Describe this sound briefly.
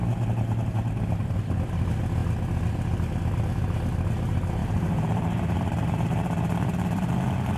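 Unlimited super stock pulling tractor's engine running loud and steady.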